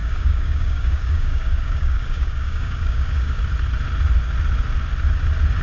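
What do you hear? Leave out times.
Harley-Davidson Dyna Super Glide's V-twin engine running at a steady cruise, heard from the rider's seat as a constant deep drone with no change in pace.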